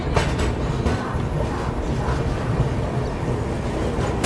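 Express passenger train rolling slowly out of a station, heard from the open coach door: a steady low rumble of wheels on track, with a sharp click about half a second in and another near the end.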